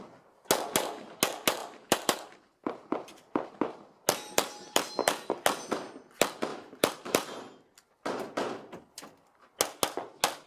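Glock 17 9mm pistol fired in fast pairs and strings of shots while running a practical shooting stage, with short pauses between strings. Several shots about four seconds in are followed by a brief metallic ringing.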